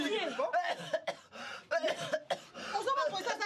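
Loud voices talking over one another, with coughing.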